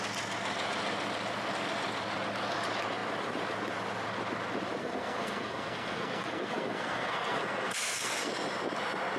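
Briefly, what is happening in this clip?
A GE ES44AC diesel locomotive runs as the rear distributed-power unit of a departing grain train, rolling past with a steady engine hum and the rumble of its wheels on the rails.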